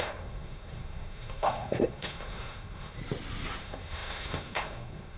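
Relay inside a PHX-1000GE 1000 W electric radiator clacking at uneven intervals: about seven short sharp clicks, some in quick succession. This is the relay chattering at start-up, the fault that keeps the radiator from heating.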